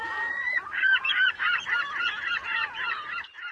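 A quick run of high, honking calls, about four or five a second, led by one longer drawn-out call and fading away near the end.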